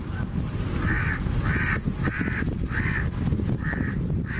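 A crow cawing six times in a steady series, starting about a second in, over a steady low rumble of wind on the microphone and rough water.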